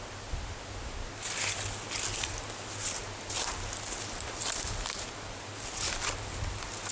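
Footsteps crunching and rustling in dry leaf litter and pine needles, in irregular bursts that start about one and a half seconds in.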